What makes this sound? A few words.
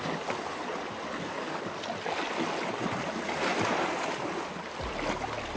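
waves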